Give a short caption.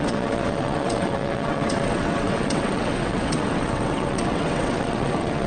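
Steady distant jet noise of a widebody twinjet airliner on final approach, mixed with steady outdoor city noise.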